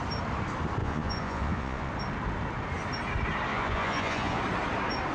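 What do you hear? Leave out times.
Road traffic: the steady noise of cars driving past.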